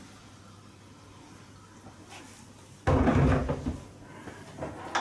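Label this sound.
pouring water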